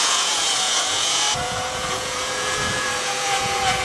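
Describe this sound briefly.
Festool track saw cutting through a thick live-edge hardwood slab along its guide rail, with a dust extractor running on the hose.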